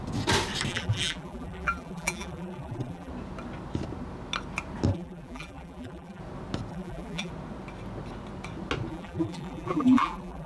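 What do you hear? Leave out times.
Kitchen food-prep sounds: a knife cutting cherry tomatoes on a wooden plate, and dishes knocking and clinking as they are handled, in many scattered clicks and taps.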